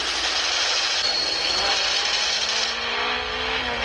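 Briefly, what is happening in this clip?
Film soundtrack of a car chase: the white Lotus Esprit S1's engine revving, its pitch sweeping up and down, with a brief tyre squeal.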